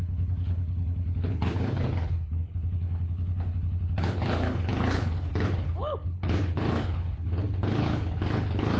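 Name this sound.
ATV engine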